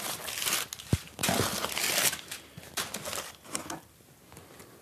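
Crumpled packing paper rustling and crinkling as it is pulled out of a cardboard box, with one short knock about a second in; the rustling dies down about four seconds in.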